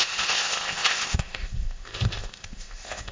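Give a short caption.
Blocks of gym chalk dusted with cornstarch crushed and crumbled by hand: a close, continuous run of crunches and crumbles.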